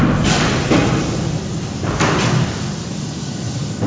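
Chalkboard duster wiping writing off a chalkboard: several rubbing swishes across the board, with a sharper knock right at the start.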